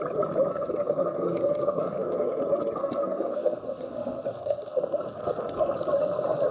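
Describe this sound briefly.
Underwater sound picked up by a camera in a waterproof housing: a steady, muffled rush of water with some gurgling.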